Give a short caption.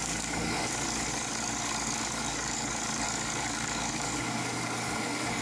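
Milling machine running.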